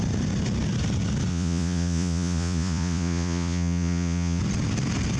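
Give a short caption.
A column of motorcycles riding slowly past one after another, many engines running at low revs in a loud, steady, low drone.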